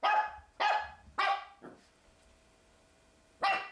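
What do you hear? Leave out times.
Shih Tzu puppy barking at its own reflection in a mirror.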